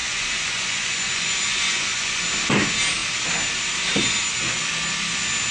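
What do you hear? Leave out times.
A power tool's motor running with a steady whine and hiss.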